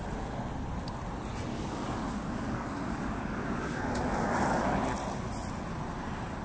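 Steady engine and road noise inside a GAZelle City (GAZ-A68R52) minibus on the move, with a louder rush of noise for about a second around four and a half seconds in.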